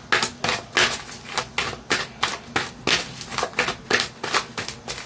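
A deck of tarot cards being shuffled by hand: a steady run of short card snaps, about three a second.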